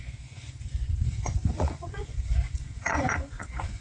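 Flat limestone slabs knocking and scraping against each other as they are lifted and set in place by hand, with a few light clinks and one loud stone-on-stone clack about three seconds in.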